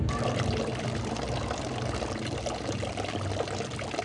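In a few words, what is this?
fountain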